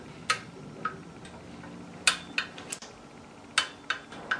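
Torque wrench clicking on the clutch pressure-plate bolts as they are tightened to 17 foot-pounds: about nine sharp, irregularly spaced clicks.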